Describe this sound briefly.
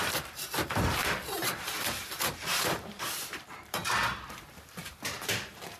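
A hand scraper scraping and knocking against the baked clay wall of a tandoor as flatbread loaves are pried off, making a rapid, irregular series of scrapes and clicks.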